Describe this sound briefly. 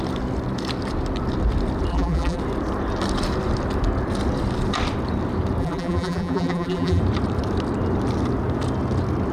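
Steady low hum of a boat motor running on the water.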